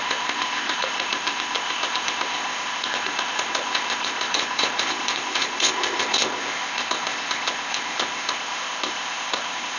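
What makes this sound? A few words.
milling machine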